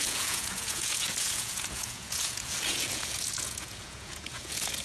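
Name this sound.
dry vegetation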